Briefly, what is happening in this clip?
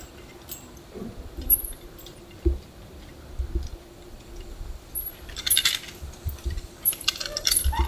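Metal swing chains clinking and rattling as young Japanese macaques climb and play on the swing.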